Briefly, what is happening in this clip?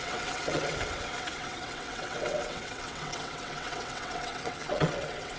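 Boiled pinto beans ladled into hot oil with toasted chile de árbol: a loud sizzle bursts up at once and slowly dies down as the oil cools under the beans.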